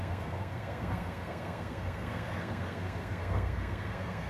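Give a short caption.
InterCity passenger coach in motion, heard from inside: a steady low rumble from the wheels and running gear on the track.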